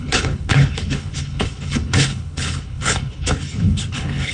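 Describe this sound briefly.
A deck of tarot cards being shuffled and handled by hand.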